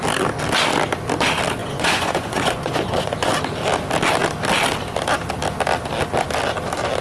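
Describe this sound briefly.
Gamma Seal lid's plastic adapter ring being forced onto the rim of a five-gallon plastic Homer bucket by a person stepping and stamping on it.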